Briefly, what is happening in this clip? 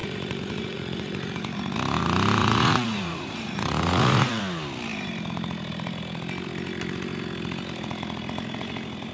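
Two-stroke chainsaw cutting through a dead chestnut log at full throttle.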